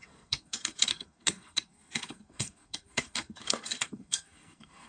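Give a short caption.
Hand wrench clinking on the drill press motor's mounting nuts and bolts as they are tightened: a long run of light, irregular metallic clicks and taps.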